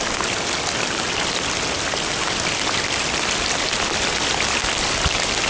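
Steady outdoor ambience: a soft, even hiss with many faint, scattered ticks.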